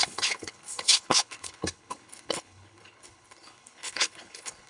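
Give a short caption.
Cutlery clinking and scraping against plates while eating Maggi noodles: irregular short clinks and taps.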